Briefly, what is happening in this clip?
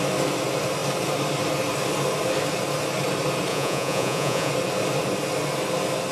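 Steady hiss and hum from a noisy amplifier left switched on, with a faint steady tone in it. The owner blames the amplifier for the noise and expects it to blow up.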